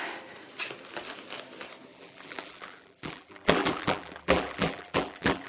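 Paper towel rubbed briskly over the outside of a clear latex balloon, a dry scratchy rubbing that builds static so the confetti inside clings to the walls. In the second half the strokes turn sharper and louder, about four a second.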